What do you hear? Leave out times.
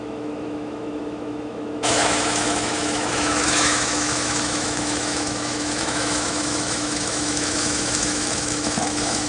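Egg-white crepe batter hitting a hot, greased nonstick frying pan.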